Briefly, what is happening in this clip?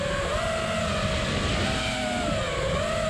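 FPV racing quadcopter's brushless motors and propellers whining, heard from the onboard camera, the pitch rising and falling with every throttle change, over a low rush of air on the microphone.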